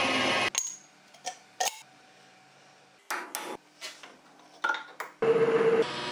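A metal lathe turning a tube with the cutting tool engaged, stopping abruptly about half a second in. A few sharp metallic clicks and knocks follow. Then a drill press drills into a metal tube held in a vise, with a short wavering tone near the end.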